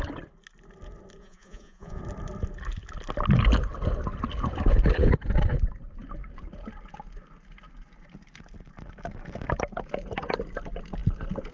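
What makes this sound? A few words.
water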